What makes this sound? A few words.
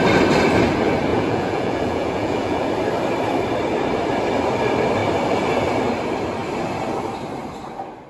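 metro train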